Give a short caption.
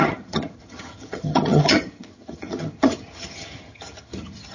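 Irregular clicks, knocks and scrapes of gloved hands working a fuel filter and its fuel-line fittings in the steel mounting bracket under a pickup truck.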